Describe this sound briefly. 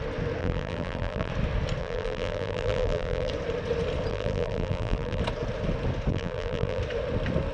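Ride noise from a Brompton folding bike in city traffic: a steady rumble of tyres on tarmac and wind on the microphone, with a constant hum.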